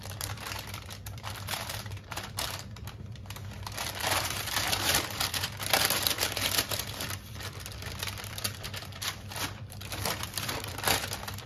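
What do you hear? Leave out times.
Silicone-coated baking paper crinkling and rustling in uneven spurts as it is peeled away from baked almond meringue cake layers.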